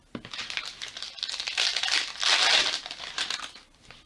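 A foil trading-card pack wrapper being torn open and crinkled by hand. The crackling starts about a third of a second in, is loudest about two and a half seconds in, and fades just before the end.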